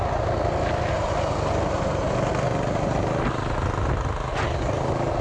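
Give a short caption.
Coleman CT200U minibike's single-cylinder four-stroke engine, fitted with a power-up kit and RLV silencer, running steadily at road speed under the rider.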